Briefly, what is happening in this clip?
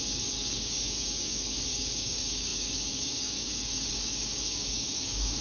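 Steady high-pitched hiss of background noise with no distinct events.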